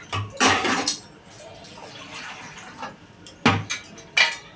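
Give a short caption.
Metal pots, bowls and utensils clattering on and around a gas stove while cooking.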